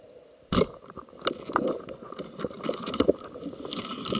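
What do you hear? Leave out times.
Underwater sound heard through a camera housing on a breath-hold spearfishing dive: a muffled low rumble with scattered sharp clicks and knocks.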